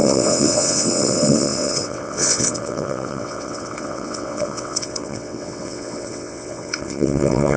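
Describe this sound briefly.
Scuba diver breathing through a regulator underwater: three breaths of exhaled bubbles gurgling over a steady low hiss, the last two the loudest.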